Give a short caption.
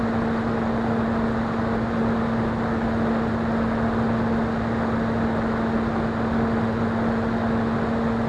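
Model plane's electric motor and propeller running at a steady hum, heard from on board over a rush of wind.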